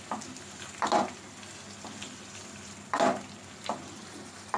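Paneer cubes sizzling in hot oil in a non-stick frying pan, with a wooden spatula scraping and knocking against the pan three times, loudest about a second in and about three seconds in, as the cubes are scooped out.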